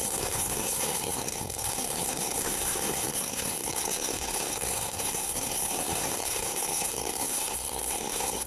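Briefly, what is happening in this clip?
MIG welding arc from a TOPGUN MIG 315VS three-phase welder, set to about 22.5 volts with 1 mm solid wire, laying a bead on 20 mm-thick steel plate. The arc runs steadily without a break.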